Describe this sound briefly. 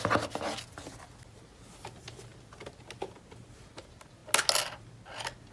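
Plastic wireless keyboard being handled and moved about in its box: rustling with light plastic knocks and clicks.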